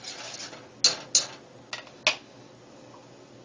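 Wire whip stirring a thin flour-and-milk sauce in a stainless steel saucepan, a soft scraping, then four sharp metallic clinks of utensils and pan, two close together about half a second in.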